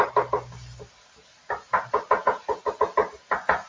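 A kitchen utensil chopping with rapid, even knocks, about six a second: a short run at the start, then a longer run from about two seconds in to near the end.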